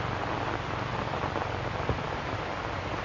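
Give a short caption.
Steady rain falling on grass and stone, an even, unbroken hiss of drops.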